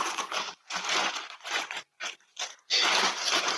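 Clear plastic bag crinkling and rustling in irregular bursts, the longest and loudest near the end, as tightly packed beer cans are worked out of a cardboard shipping box.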